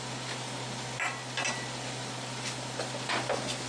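A few sharp metallic clinks of a utensil against a metal pot: the loudest about a second in, with a short ringing tail, another just after it, and two lighter ones a little past two and a half seconds in. Under them is a steady low hum.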